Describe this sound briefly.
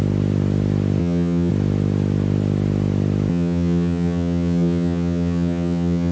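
Steady low electrical hum on an old film soundtrack, unchanging throughout, with no other sound.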